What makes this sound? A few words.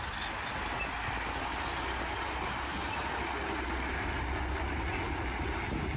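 semi truck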